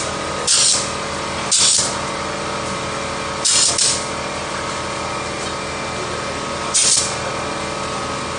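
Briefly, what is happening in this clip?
Caged laying hens giving short, harsh squawks over a steady low hum.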